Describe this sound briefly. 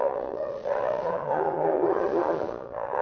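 Dogs barking and yipping over and over.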